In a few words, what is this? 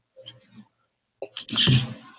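computer keyboard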